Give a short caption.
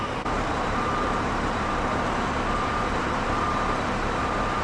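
Heavy lifting vehicle's diesel engine running steadily.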